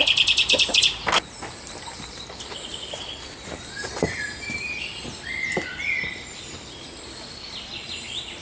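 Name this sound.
nuthatch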